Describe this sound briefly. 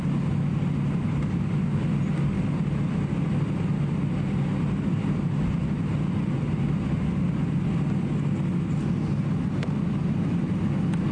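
Steady cabin drone inside an Airbus A320-214 from its engines and airflow. It is an even, low hum that holds level without any rise or fall.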